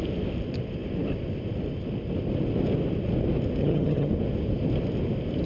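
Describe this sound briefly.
Wind rushing over the microphone of a bicycle-mounted camera while coasting fast downhill on a bicycle, a steady low rumble.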